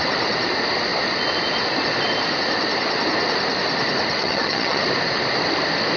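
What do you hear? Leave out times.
Insects chirping in woodland.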